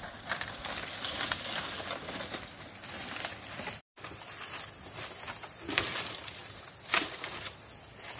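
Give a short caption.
Dry palm-leaf thatch rustling and crackling as it is handled and laid on a bamboo frame, with scattered sharp crackles and snaps.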